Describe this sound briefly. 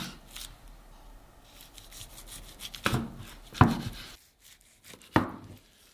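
A kitchen knife cutting through a nori-wrapped sushi roll onto a plastic cutting board: a dozen or so sharp chops at irregular intervals. Before that comes a soft, faint crinkling of hands handling the filling and roll.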